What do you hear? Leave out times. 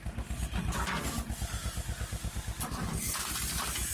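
A Troll mini excavator's engine runs steadily throughout, under scattered cracks and clatter of wooden planks being broken and shifted.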